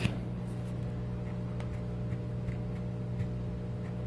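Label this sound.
phone handling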